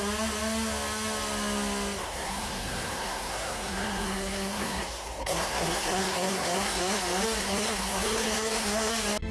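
Two-stroke gas chainsaw running at high revs while carving into a wooden log. Its pitch holds steady, dropping a step about two seconds in, then wavers quickly up and down from about halfway. Near the end the sound breaks off abruptly into a lower rumble.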